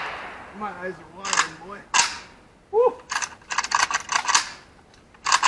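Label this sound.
rifle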